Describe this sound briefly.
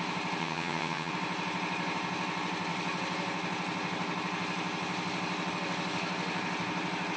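1325 CNC wood router with linear automatic tool changer running: a steady machine drone made of stacked hum tones.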